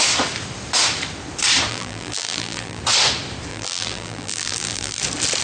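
Footsteps: shoes scuffing on a hard floor at a walking pace, about one step every 0.7 seconds, growing softer and less distinct in the last two seconds.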